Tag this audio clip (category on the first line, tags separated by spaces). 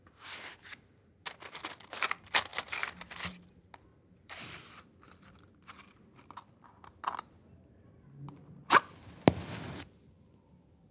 Sound effects > Objects / House appliances
open prender fire match encender